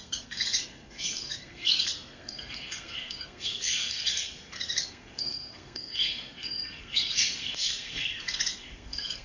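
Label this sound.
budgerigar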